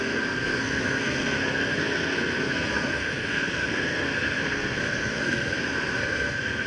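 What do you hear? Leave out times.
Kawasaki Ninja 300's parallel-twin engine running at a steady cruise, heard from the rider's position over an even rush of road and wind noise, with a steady high-pitched whine throughout.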